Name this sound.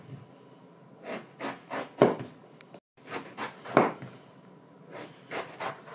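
knife chopping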